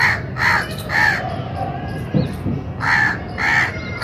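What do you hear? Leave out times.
Crows cawing.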